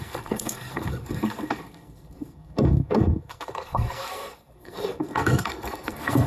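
Brown paper shopping bag rustling and crinkling as items are taken out of it by hand, with two dull thuds about two and a half seconds in as things are set down on the table.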